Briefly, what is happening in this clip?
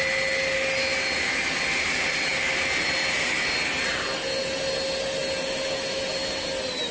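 Hoover ONEPWR cordless stick vacuum switched on.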